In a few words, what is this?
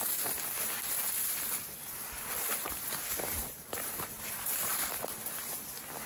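footsteps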